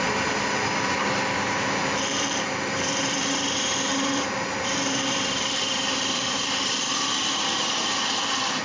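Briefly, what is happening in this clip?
Wood lathe running while a gouge cuts a spinning piece of ash, a steady loud hiss of the cut over the lathe's hum. The cutting sound drops out briefly several times.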